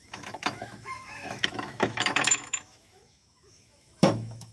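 Steel gears and shafts clinking and knocking in an open Sifang power tiller gearbox as they are moved by hand: a run of rattling clinks, then a single heavier knock that rings briefly near the end.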